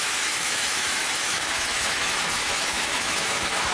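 River shrimp deep-frying in hot oil in a frying pan, a steady dense sizzle. This is the first fry, at moderate oil temperature.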